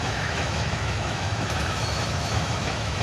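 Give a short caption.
Goods train of hopper wagons and container wagons rolling past, a steady rumble of wheels on rail.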